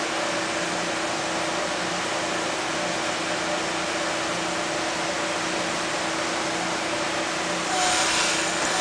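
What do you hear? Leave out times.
NJ Transit Arrow III electric multiple-unit cars rolling slowly past at low speed: a steady electric hum with blower noise and wheels on rail.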